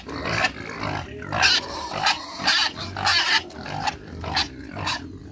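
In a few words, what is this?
pig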